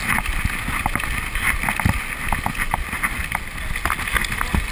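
Mountain bike rolling over a loose gravel track: tyres crunching on stones with irregular clicks and rattles from the bike, over a low wind rumble on the microphone.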